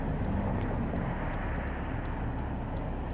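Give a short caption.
Steady low rumble of road traffic.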